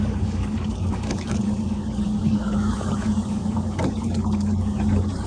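Boat engine running steadily, a low, even hum.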